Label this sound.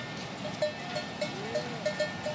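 livestock bell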